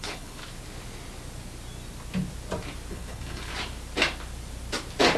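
Light knocks and clicks of hand work on a white furniture-board cabinet carcass: a clamp and a square being handled and set against the carcass. There are about eight sharp, uneven taps, and the loudest two come in the last couple of seconds.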